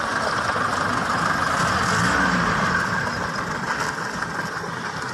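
Toyota FJ40 Land Cruiser running on its swapped-in BJ40 four-cylinder diesel engine as it drives past. The engine gets louder as it passes about two seconds in, then fades as it pulls away.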